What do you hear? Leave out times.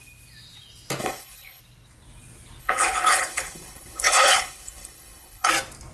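Kitchen knife slicing raw chicken breast on a bamboo cutting board.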